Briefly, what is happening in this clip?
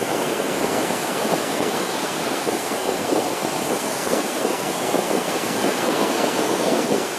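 Small waves breaking and washing up on a sandy beach.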